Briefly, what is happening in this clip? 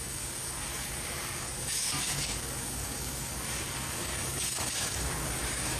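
CNC laser cutting machine cutting a patterned steel door panel.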